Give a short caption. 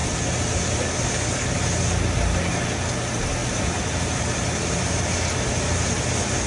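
Chicken curry simmering in a covered frying pan on a cooktop: a steady low hum with a soft, even hiss and no separate knocks or clinks.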